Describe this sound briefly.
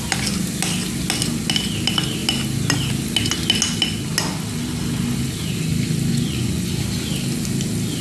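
Banana-dough balls deep-frying in hot oil in a wok.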